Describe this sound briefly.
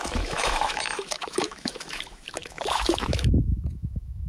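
Shallow lake water splashing and trickling against the rocks as a cutthroat trout is released by hand, with many small splashes and clicks.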